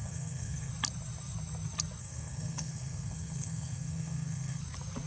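Steady low hum of an idling engine, with a thin, steady, high insect whine above it and a few scattered sharp ticks.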